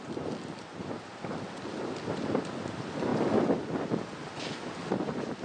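Wind buffeting the microphone, coming in irregular gusts.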